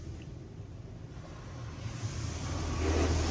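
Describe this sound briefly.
PDQ LaserWash 360 PLUS touch-free car wash heard from inside the car.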